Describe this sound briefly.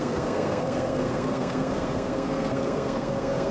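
Detroit Diesel Series 60 EGR diesel engine of an MCI D4500 commuter coach running steadily, its pitch slowly rising and falling as engine speed changes.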